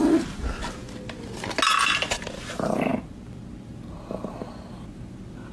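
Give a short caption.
A small dog makes a few short noises at its food bowl.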